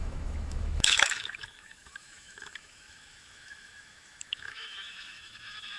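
Wind and boat rumble on an open boat, broken about a second in by a short splash-like burst, then the muffled hush of water heard by an underwater camera trailing a trolled lure, with a couple of faint ticks and a faint high whine near the end.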